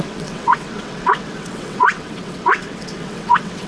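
Ducks calling: five short, rising calls about two-thirds of a second apart.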